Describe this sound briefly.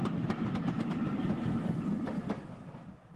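Pullman coaches running past close by, wheels clicking steadily over the rail joints.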